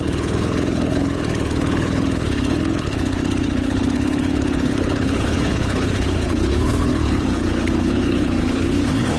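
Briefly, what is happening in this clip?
Dirt bike engine running at low, fairly steady revs while the bike wades through a shallow river.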